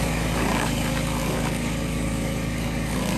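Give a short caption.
Bandit SG-40 stump grinder's gas engine running steadily.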